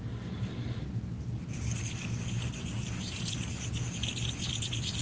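Clipper blade rubbed flat against a metal rub block, a soft scratchy scraping of steel on steel as it is worked back and forth in circles, faint at first and louder from about one and a half seconds in. This is a rub-block test: the rubbing burnishes a rub pattern onto the blade that shows whether it was sharpened flat.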